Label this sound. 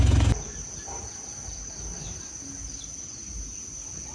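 machine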